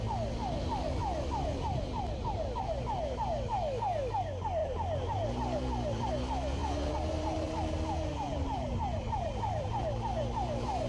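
Police motorcycle siren in a fast yelp, a falling tone repeating about four times a second, over the motorcycle's engine running and rising and falling in pitch as the rider speeds up and slows.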